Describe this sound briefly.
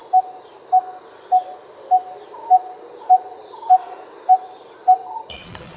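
Coppersmith barbet calling.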